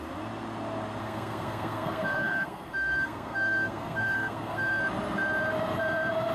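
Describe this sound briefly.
Case 1650M LGP crawler bulldozer running under load as it drives on its tracks, its engine and drive giving a steady whine that wavers slightly in pitch.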